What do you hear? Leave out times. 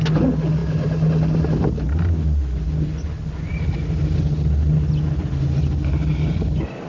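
Car engine running steadily: a low, even hum with a rumble beneath it.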